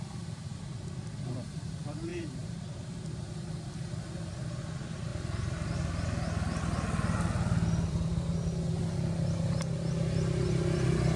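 A motor vehicle on the road with a steady low engine hum, growing louder through the second half as it approaches. It is loudest shortly before the end, then falls off sharply.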